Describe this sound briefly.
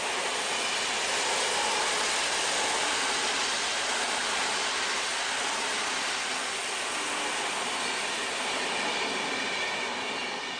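EP07 electric locomotive and its string of passenger coaches rolling past close by while braking into a station.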